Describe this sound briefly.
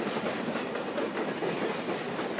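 A freight train of empty open-top hopper cars rolling past, a steady rumble with the clickety-clack of wheels over rail joints.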